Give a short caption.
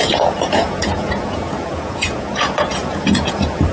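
Light, scattered clicks and ticks of a small screwdriver and screw against a Mac Mini's metal chassis as a screw is fitted into the drive bay.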